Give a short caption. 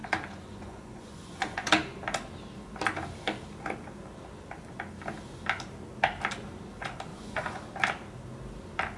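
Light, irregular metallic clicks and taps of a thin metal pin being worked against and into a glass patch door lock's metal case, spread unevenly throughout, with short busier spells.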